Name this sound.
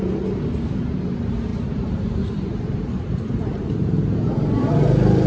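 voices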